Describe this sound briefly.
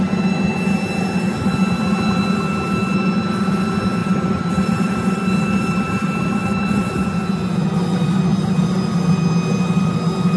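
Steady hum of workshop machinery running.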